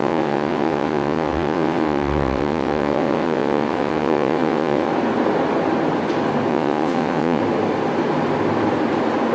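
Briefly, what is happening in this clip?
A steady mechanical hum with several held tones, like a motor or fan running continuously.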